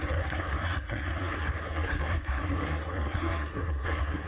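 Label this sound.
water splashing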